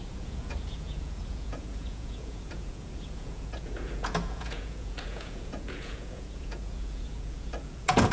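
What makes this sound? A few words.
clock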